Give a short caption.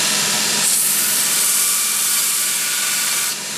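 A metal lathe runs.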